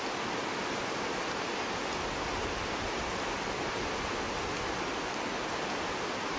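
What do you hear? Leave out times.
Steady rushing of a fast mountain river, the Ganga's headwater at Gangotri, an even noise of water with no break.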